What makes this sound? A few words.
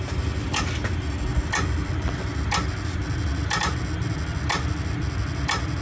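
strobe light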